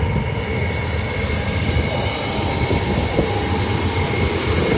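Jet aircraft engines running, a steady high whine over a low rumble.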